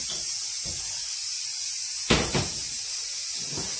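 Fagor pressure cooker hissing steadily as its valve vents steam while still under pressure and cooking. About two seconds in come two sharp knocks in quick succession as the pot is set down on a cold burner.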